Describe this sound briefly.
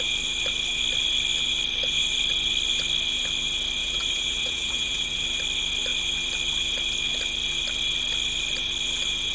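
Steady night chorus of insects, several high continuous trills layered together without a break.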